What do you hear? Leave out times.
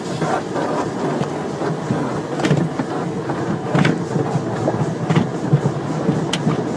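Car wash running: a noisy rush of water jets and machinery that slowly grows louder.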